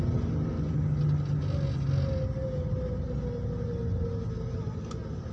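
Car engine and road noise heard from inside the cabin while the car climbs a mountain road, the engine note falling slowly in pitch in the middle. A single sharp click near the end.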